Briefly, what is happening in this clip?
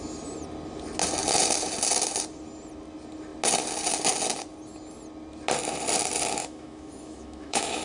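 Hitbox MIG 120 flux-core wire welder welding square steel tube.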